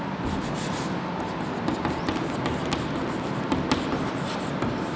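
Chalk writing on a chalkboard: irregular small taps and scratches as a word is written out by hand.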